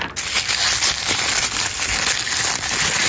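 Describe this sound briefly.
Tissue paper crinkling and rustling continuously as hands pull it apart to unwrap a pair of small doll shoes.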